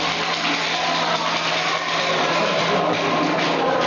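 Large-format solvent inkjet printer running, a steady mechanical whir with a low hum underneath.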